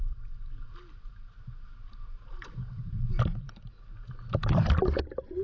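Swimming-pool water splashing and gurgling close to the microphone as a small child floats and paddles, with a louder flurry of splashes about four and a half seconds in.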